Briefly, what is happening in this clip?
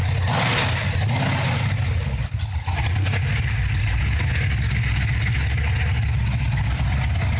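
Freshly rebuilt 454 big-block Chevrolet V8 with a hydraulic roller cam and a four-barrel Holley carburettor, running near idle through long-tube headers and small 2.5-inch mufflers during its break-in, fully warmed with the thermostat open. It runs steadily.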